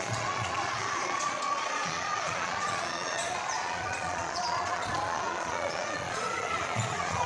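Crowd noise and shouting in a gymnasium during a basketball game, with a basketball bouncing on the hardwood court.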